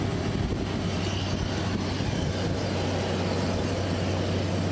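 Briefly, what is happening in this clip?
Steady jet airliner engine noise: a continuous rumble with a thin high whine over a low hum, holding level throughout.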